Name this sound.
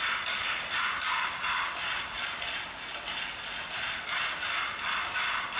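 spatula stirring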